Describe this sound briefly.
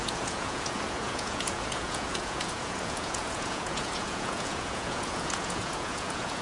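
Steady rain falling, with scattered light drop ticks over an even hiss.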